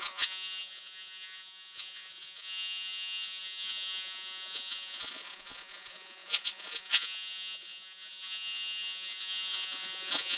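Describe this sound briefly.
Benchtop table saw running and ripping wooden boards: a high-pitched motor and blade noise, in several short passes with abrupt breaks.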